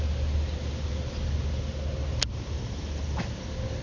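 Steady low rumble of wind on the microphone, with a faint steady hum under it. There is one sharp click about halfway through.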